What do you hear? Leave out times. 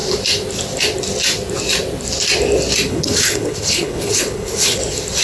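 A pink comb dragged again and again through short, coarse, tangled hair.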